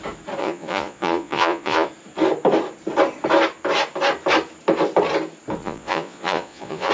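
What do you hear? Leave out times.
Knife blade scraping the shavings off the rim of a freshly drilled 3.5-inch hole in a plastic barrel.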